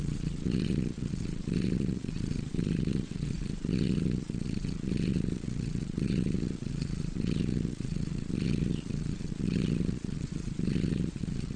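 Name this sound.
cat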